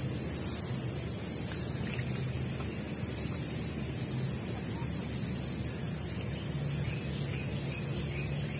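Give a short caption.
A steady high-pitched drone of insects in swamp forest runs on without a break.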